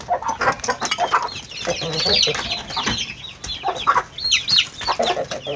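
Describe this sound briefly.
Chickens clucking and calling.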